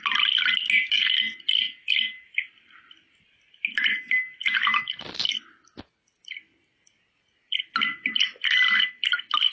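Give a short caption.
Milk pouring into a glass.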